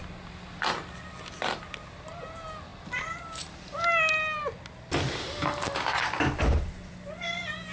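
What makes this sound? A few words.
cat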